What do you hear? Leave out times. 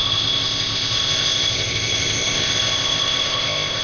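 Bandsaw running with a steady motor hum.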